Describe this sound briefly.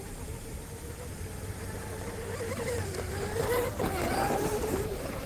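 Twin Leopard 4082 1600kv brushless motors of a 34-inch RC hydroplane whining at near full throttle, the pitch rising and falling as the boat laps the pond and turns.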